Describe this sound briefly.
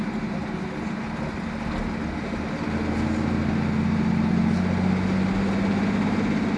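Semi truck's engine running, heard from inside the cab along with road noise, its pitch rising and falling several times as the truck drives.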